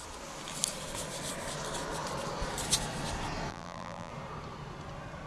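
Steady hum of city road traffic heard through an open window, with a few short clicks of handling near 1 s and 3 s.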